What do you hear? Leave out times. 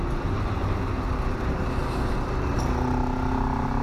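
Kawasaki Ninja 500 motorcycle's parallel-twin engine running steadily while riding, with wind rushing over the microphone.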